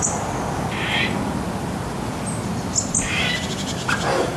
Beselich Niedertiefenbach - backyard, morning ambience
quiet morning, birds, sounds from inside
(Sony PCM D50)